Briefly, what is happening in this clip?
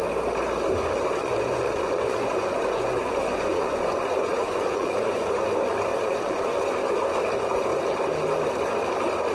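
Steady, muffled rush of moving water heard underwater.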